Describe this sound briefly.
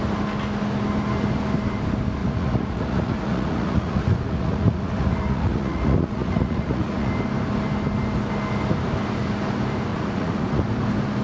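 Steady engine drone from railroad maintenance-of-way machines.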